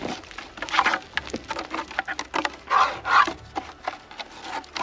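Dry, stony soil and loose stones crunching and scraping in several short bursts.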